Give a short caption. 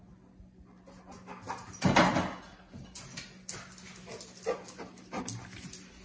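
A Labrador moving about a tiled kitchen.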